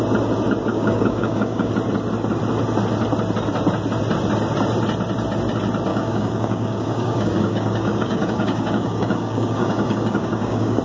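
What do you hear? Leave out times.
Heavy diesel earth-moving machinery running, heard from the operator's seat.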